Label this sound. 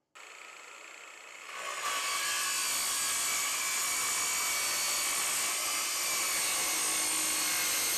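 circular saw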